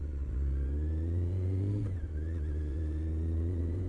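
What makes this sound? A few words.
motorcycle engine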